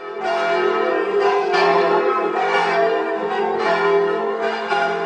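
Church bells ringing, strike after strike at an uneven pace, each note ringing on over the last. The sound fades in at the start.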